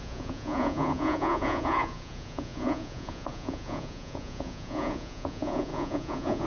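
Hand filing on wood: quick back-and-forth rubbing strokes, about five a second, sharpening up the points along a freshly rounded-over edge. Two runs of strokes, about half a second in and again near the end, with light clicks and taps between them.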